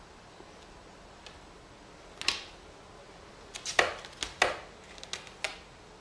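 Cat's claws raking a carpet-covered scratching post: one scratch a little over one and a half seconds in, then a quick run of about six short scratches over the next two seconds, with faint clicks between.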